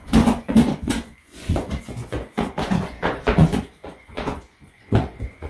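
Baby goats' hooves knocking and clattering on a hollow plastic pet carrier as they jump and scramble on it: irregular knocks, loudest in the first second and again about three and a half seconds in.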